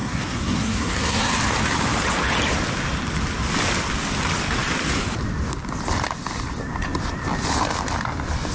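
Close handling noise: clothing and gear rustling and brushing against the microphone, with scattered knocks and clicks in the second half.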